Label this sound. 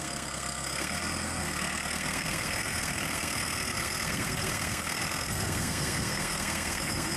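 skid steer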